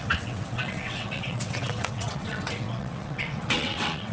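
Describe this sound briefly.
Busy hawker-stall din.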